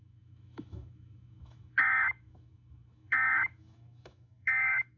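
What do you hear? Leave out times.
Emergency Alert System end-of-message data bursts played through an iHome clock radio's speaker.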